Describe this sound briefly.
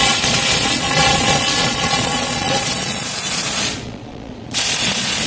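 Wire-feed welder arc crackling and hissing while welding steel tubing.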